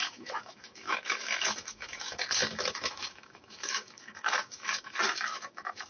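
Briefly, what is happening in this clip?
Close-miked chewing and wet mouth sounds: irregular smacks, clicks and breaths of a person eating, picked up by a lapel microphone.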